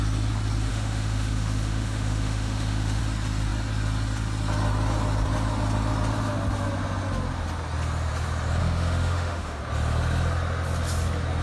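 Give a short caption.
An engine running steadily.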